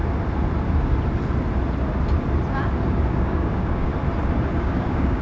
Sound effects > Other
AMBPubl Cinematis FieldRecording TunnelAmbience Distant
A moderate city ambience near a tunnel with traffic layers and distant tunnel resonance. Recorded with a Zoom H1. --- The big Year-End Holiday discount is here. Get my entire discography at 90% off. Enjoy — and have fun!
ambience, bike, car, city, distant, environmental, field-recording, layers, people, resonance, street, traffic, tunnel, urban